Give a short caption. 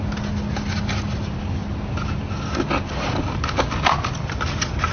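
Scissors cutting a cardboard paper towel tube: scattered snips and crunches of cardboard.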